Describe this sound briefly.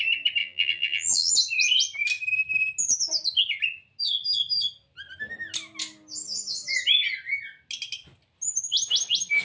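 Brown-chested jungle flycatcher singing: quick, varied phrases of high chirps, trills and short whistles, broken by brief pauses.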